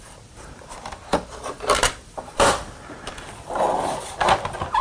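Handling noise from a Timex Sinclair 2068 computer's plastic case and its plug-in cartridge: scattered light clicks and knocks, one sharp knock about two and a half seconds in, then a short scraping rustle as the computer is lifted and turned.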